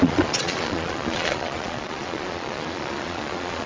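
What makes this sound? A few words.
rushing noise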